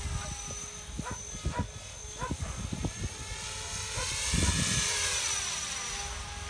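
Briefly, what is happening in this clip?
Blade Fusion 360 electric RC helicopter in flight overhead: a steady high whine from its motor and rotor, swelling and fading several times as it moves around the sky. Gusts of wind rumble on the microphone.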